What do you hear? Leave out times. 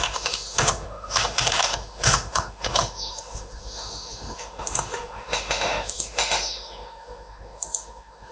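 Typing on a computer keyboard.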